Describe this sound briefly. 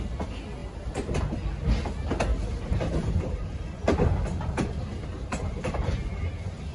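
Passenger coach rolling slowly, heard from inside the wooden car: a steady low rumble from the wheels on the rails, with irregular clicks and knocks.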